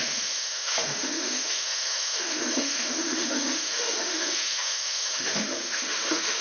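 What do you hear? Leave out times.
Kitchen tap running into a sink while raw chicken pieces are rinsed by hand, the water splashing unevenly over the meat.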